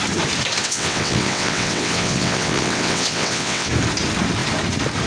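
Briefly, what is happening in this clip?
Heavy rain and hail pelting down in a thunderstorm, a steady dense hiss throughout.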